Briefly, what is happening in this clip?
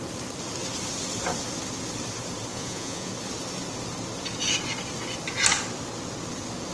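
Black plastic spatula stirring and scraping scrambled egg with moringa leaves around a frying pan, over a faint steady sizzle.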